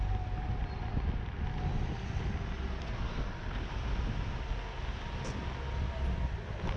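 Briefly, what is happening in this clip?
Wind rumbling on the microphone of a camera riding on a moving bicycle, over steady road and traffic noise.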